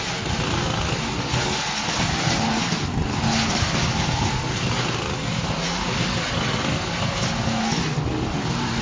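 Small gasoline engine of lawn-care equipment running steadily under load, its pitch wavering slightly, with a constant noisy whir over it.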